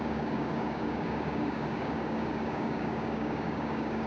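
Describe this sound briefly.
A heavy engine running steadily with a constant hum.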